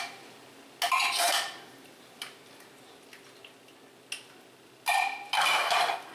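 Metal spoon clinking and scraping against a stainless-steel pot and a tin can as condensed soup is spooned in, in three clattering bursts with a few small ticks between; the loudest comes about five seconds in.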